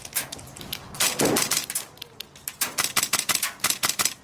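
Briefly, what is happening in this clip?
M4-style airsoft rifle firing on full auto in rapid strings of shots.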